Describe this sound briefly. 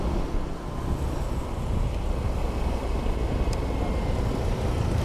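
Steady wind rush on the camera microphone of a moving motor scooter, with the scooter's engine and passing traffic underneath.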